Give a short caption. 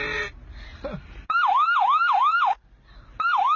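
A boy imitating a police siren with his voice. It starts as a slow rising and falling wail, breaks off briefly.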